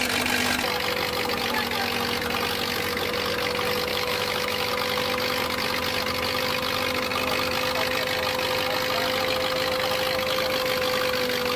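Old stationary engine running steadily on gas from a biomass gas producer, with a steady mid-pitched hum.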